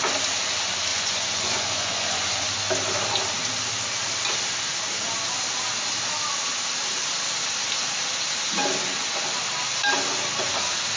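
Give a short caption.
French fries deep-frying in hot oil, a steady sizzle, with occasional sharp knocks and clinks of a utensil against the pan.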